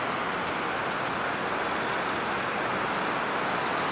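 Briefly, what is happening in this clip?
Steady noise of dense multi-lane road traffic: car and bus engines and tyres.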